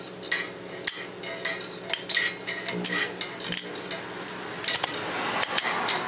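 Arc-welding rod in a stick welder's electrode holder tapping and scratching against a steel socket to strike an arc at 75 amps, the arc not holding. Irregular metallic clicks and short crackles over a faint steady hum, with a longer crackle about five seconds in.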